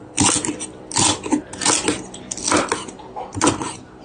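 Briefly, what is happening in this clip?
A large kitchen knife chopping coriander root on a round wooden chopping block.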